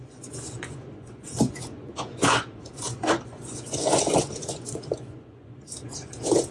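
Pens being sorted and handled: a scattered series of short clicks and crunchy rustles, a few of them louder.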